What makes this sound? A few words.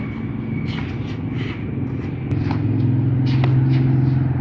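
motorcycle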